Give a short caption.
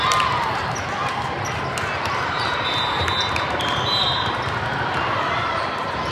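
Busy volleyball hall: constant crowd chatter with balls being hit on the courts.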